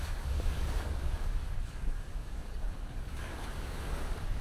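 Small waves breaking and washing up a sandy beach, with wind rumbling on the microphone; a louder wash comes in near the end.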